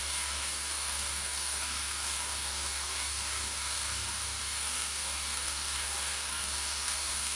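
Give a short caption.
Steaks sizzling steadily between the closed hot plates of a Tefal OptiGrill electric contact grill: an even hiss over a low steady hum.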